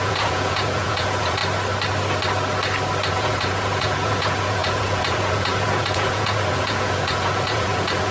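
A clock ticking steadily and faintly, about two and a half ticks a second, over a low steady electrical hum.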